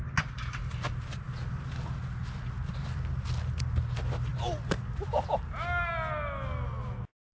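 Steady low outdoor rumble with scattered short knocks, and one drawn-out falling shout near the end; the sound cuts off abruptly just before the end.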